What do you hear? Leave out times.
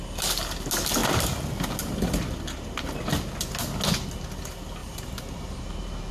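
A low, steady machine hum.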